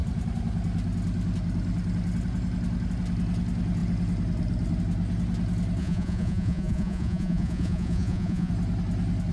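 Harley-Davidson Street Glide's V-twin engine idling steadily at about 1,190 rpm, shortly after a cold start.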